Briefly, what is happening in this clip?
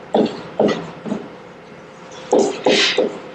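Stylus tapping and scratching on a writing tablet as words are handwritten: a string of light taps.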